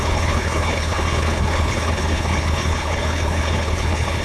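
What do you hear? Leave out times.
Diesel pusher motorhome's engine idling steadily, with a strong low hum. It is running to test the newly replaced heat circulation pump, and the pump is not leaking.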